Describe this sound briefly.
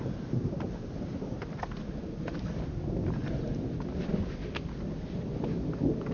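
A steady low rumble with scattered light clicks and rustles: walking along a rocky forest trail with the camera's microphone picking up wind and handling noise.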